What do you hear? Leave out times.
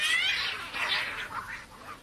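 Cats yowling and caterwauling in a fight.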